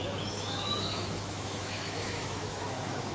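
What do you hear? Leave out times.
Steady background hiss with a low hum, the ambience of an aquarium hall.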